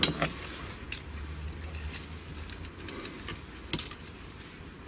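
A few faint metallic clicks and light handling noise as gloved hands work a Vespa primary gear and its shim together.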